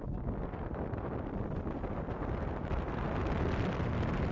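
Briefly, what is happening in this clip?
Steady, loud wind buffeting and road noise heard from a moving vehicle.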